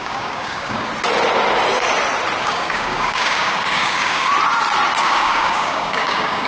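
Ice hockey play: sharp clacks of sticks and puck against the ice and boards, five or so in all, the loudest crack about one and a half seconds in, echoing in the rink.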